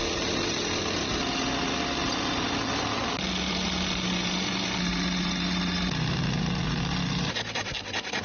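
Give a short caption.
Cordless drill driving a reciprocating-saw attachment through plywood: a steady motor whine with blade rasp whose pitch shifts as it cuts.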